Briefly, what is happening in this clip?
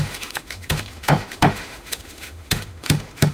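A cleaver chopping lemongrass on a thick wooden chopping block.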